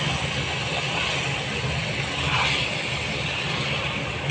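Okra masala sizzling in a nonstick frying pan as it is stirred and scraped with a spatula, over a steady low machine hum.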